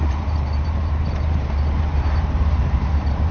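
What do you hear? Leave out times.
Diesel engine of heavy earth-moving machinery running steadily, its sound concentrated low.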